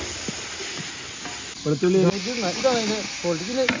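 Sliced onions and green capsicum sizzling in hot sunflower oil in a metal pot while a spatula stirs and scrapes them, with a knock at the start. A voice talks over it in the second half.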